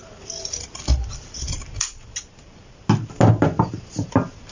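Dressmaking shears cutting through woven herringbone fabric: a few soft snips of the blades, then a run of sharp metal clacks about two and a half seconds in.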